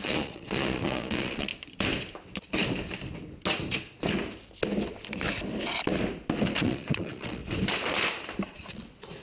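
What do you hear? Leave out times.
A blade stabbing and cutting into a cardboard box: a run of irregular thuds and taps with scraping between them.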